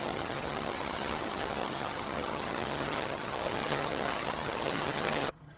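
Steady rushing wind-and-water ambience, an even hiss with no distinct events, cutting off abruptly about five and a half seconds in.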